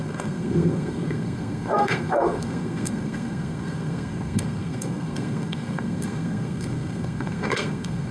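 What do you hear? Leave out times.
Small tools clicking and scraping against the tiny screws of a 2007 white MacBook's polycarbonate bottom case as they are unscrewed. The light, sharp clicks come at irregular intervals, about a dozen distinct ones.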